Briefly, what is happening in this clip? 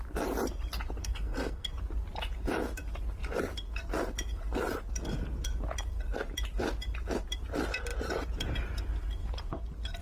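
Close-miked eating sounds: noodles slurped and chewed, with chopsticks clicking against the bowl in many short, irregular strokes, over a steady low hum.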